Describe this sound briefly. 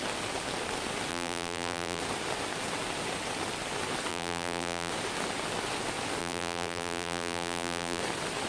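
Steady rain falling on wet paved ground: an even, unbroken hiss.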